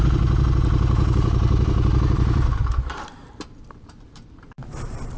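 Ducati Scrambler's L-twin, breathing through an aftermarket Delkevic exhaust, running steadily at a standstill with an even low pulse, then switched off about two and a half seconds in. The sound dies away over half a second, leaving a few faint ticks.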